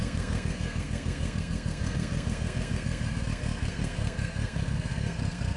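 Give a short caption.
Lancia Delta S4 Group B car's twin-charged 1.8-litre four-cylinder engine running stationary, first at a lumpy, pulsing idle.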